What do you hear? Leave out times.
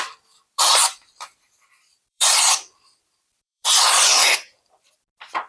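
A very sharp CPM 20CV folding-knife blade slicing through printer paper.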